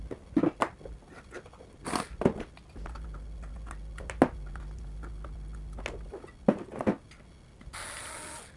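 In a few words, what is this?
electric screwdriver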